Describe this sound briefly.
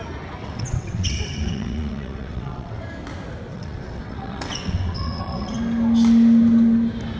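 Sports hall sounds: athletic shoes squeaking on the hardwood court, with scattered knocks and background voices echoing in the hall.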